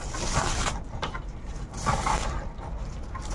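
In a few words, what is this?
raffia yarn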